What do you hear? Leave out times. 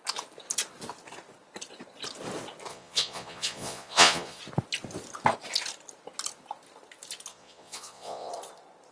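Crispy Kyochon Real Fried chicken crust crunching as it is bitten and chewed, close to the microphone: a long run of sharp crunches with short pauses.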